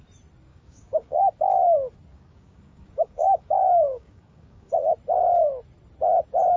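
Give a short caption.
Spotted dove cooing over and over.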